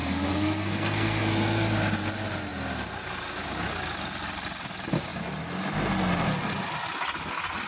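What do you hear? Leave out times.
Sonalika DI-50 RX tractor's diesel engine revving hard under load as the tractor climbs out of a muddy field, its pitch rising and holding.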